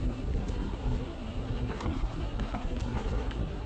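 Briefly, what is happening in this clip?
Wind rumbling on the bike-mounted camera's microphone, mixed with tyre and trail noise from a mountain bike rolling along a dirt trail.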